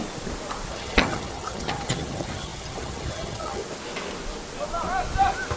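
Soccer field sound during play: a couple of sharp knocks about a half and one and a half seconds in, then players' distant shouts near the end.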